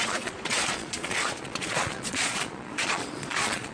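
Footsteps in snow: someone walking at a steady pace across snowy ground, a few steps a second.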